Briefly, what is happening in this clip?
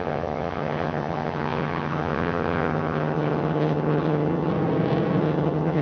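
F-16 fighter jet engine noise as the jet flies past and climbs away.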